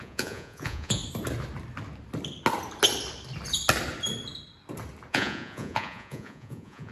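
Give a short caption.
Indoor pickleball play: repeated short knocks of paddles hitting the plastic ball and the ball bouncing on a hardwood gym floor, scattered irregularly, with indistinct voices in a large, hard-walled gym.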